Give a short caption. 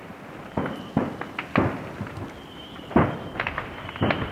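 Aerial fireworks shells bursting in a rapid, irregular run of bangs heard at a distance, each trailing off in an echo.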